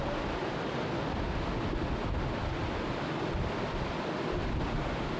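The Cascata del Botto waterfall rushing steadily, a constant even roar of falling water.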